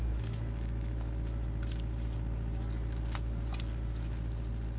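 Steady low hum of a running engine, with a few short sharp clicks scattered through.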